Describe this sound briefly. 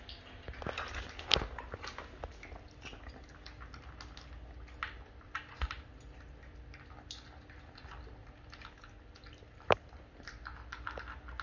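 French bulldog puppy eating dry kibble from a bowl: scattered crunches and clicks of chewing.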